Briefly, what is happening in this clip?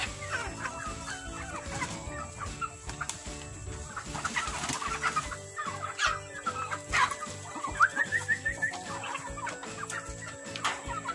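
A flock of chickens, hens and roosters, clucking and calling throughout, with a few louder calls standing out.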